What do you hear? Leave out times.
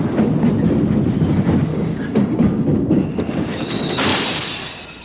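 Freight cars rolling down a rail yard hump by gravity, with steel wheels rumbling and clacking over switches and joints.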